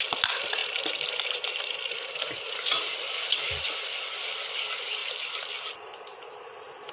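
Steel spoon stirring thick ground masala paste in a pressure cooker. Frequent small clinks and scrapes of the spoon on the metal pot come over a faint sizzle of the paste frying in sesame oil.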